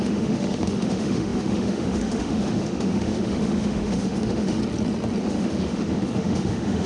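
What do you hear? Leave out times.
Steady rain falling on a car's windscreen and roof, heard from inside the car: a dense, even patter over a low steady rumble, with a few sharper drop ticks now and then.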